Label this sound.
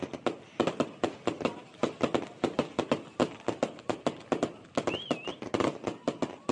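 fireworks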